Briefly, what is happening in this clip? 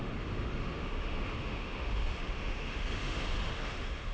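Wind buffeting the microphone over surf washing in around the feet.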